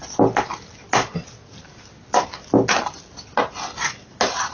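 Spoon knocking and scraping against an enamel bowl while stirring thick curd dough: about eight sharp, irregular clinks with quiet gaps between them.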